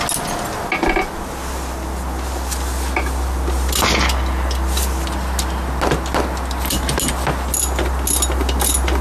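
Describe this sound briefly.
Hand tools working on a personal-watercraft engine: scattered metallic clicks, knocks and clinks of a socket ratchet and loose parts.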